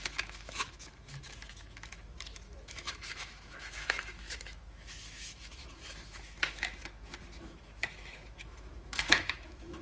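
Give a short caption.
Small packaging handled by hand: adhesive backing liners peeled from a card of foam pads, with irregular scratchy tearing rustles and a few sharp clicks.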